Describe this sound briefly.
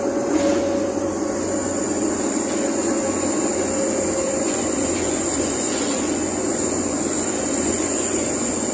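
Steady road and engine noise of a car driving along a road, heard from inside the vehicle, with a faint whine that wavers slightly in pitch. Steady high-pitched tones run over it.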